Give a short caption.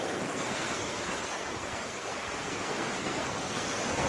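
Small sea waves washing in over a shallow pebble-and-rock shore.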